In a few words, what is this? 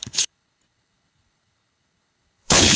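rifle shot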